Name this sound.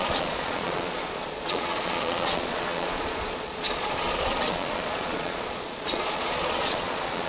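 rowing machine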